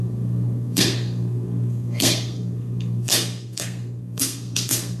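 Fingertips poking a large mound of glittery slime. Each poke gives a sharp, clicky pop, about eight in all, spaced irregularly and coming faster near the end. A low steady hum runs underneath.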